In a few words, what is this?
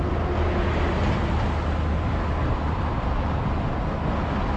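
road noise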